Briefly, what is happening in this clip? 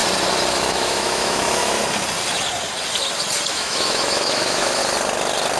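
Kart engine heard onboard during a lap.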